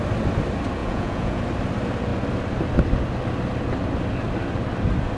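Steady rumble of a slow-moving vehicle, with a single short knock about two and a half seconds in.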